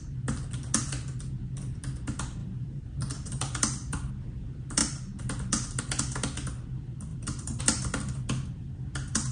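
Typing on a compact Bluetooth keyboard with round, low-profile keys: quick, irregular keystroke clicks in runs with short pauses, over a faint steady low hum.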